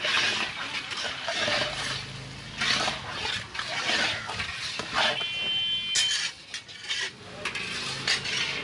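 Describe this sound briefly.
Long-handled metal spatula scraping and knocking against a large iron kadai while stirring sliced tomatoes, in irregular strokes.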